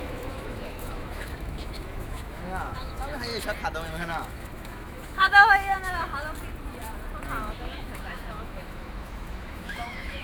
Yumen St., Taipei City - Holiday
Holiday, Walking towards the north direction, A lot of people in the street, Sunny mild weather, Aircraft flying through
Binaural recordings, ( Proposal to turn up the volume )
Zoom H4n+ Soundman OKM II
Taipei City, Taiwan